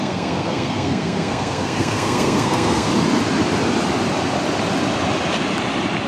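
Steady rush of surf on a sandy beach mixed with wind on the microphone, swelling a little in the middle.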